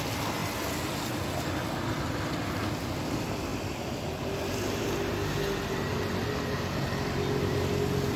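Street traffic noise on a wet city street, with a car passing close by at the start. A steady hum with a faint tone comes in about halfway through.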